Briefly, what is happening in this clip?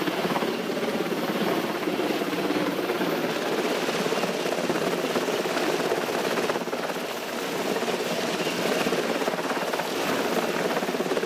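Military helicopter hovering low overhead.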